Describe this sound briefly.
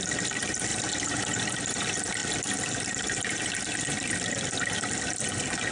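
Water bubbling and trickling steadily in an aquarium from its filter and air bubbles, with a fine crackle of small pops.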